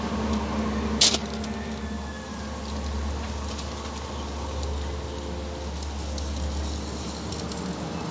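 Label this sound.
rooster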